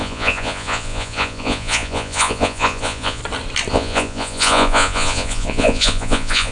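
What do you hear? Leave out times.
A person biting into a crisp fried shredded-potato pancake (gamja-jeon) and chewing it.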